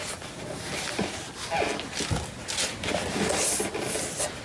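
Handling noise from a pair of black leather loafers being turned over in the hands: scattered soft rustles of the packing tissue stuffed inside them, and a few light taps and brushes against the leather.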